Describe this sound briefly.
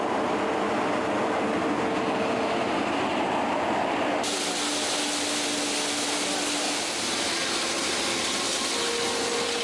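Street sweeper machines running, their engines and rotating brooms brushing confetti off wet asphalt.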